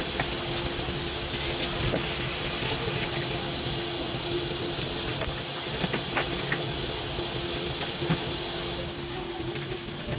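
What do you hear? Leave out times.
Wooden pestle pounding garlic in a clay mortar.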